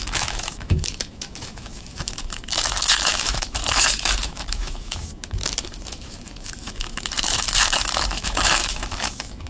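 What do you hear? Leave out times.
Foil Bowman Chrome trading-card pack wrappers being torn open and crinkled by hand, in three bursts of rustling tearing.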